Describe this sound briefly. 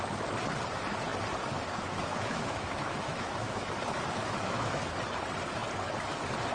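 Medium river rapids: water rushing and gurgling over rocks in a steady, even flow.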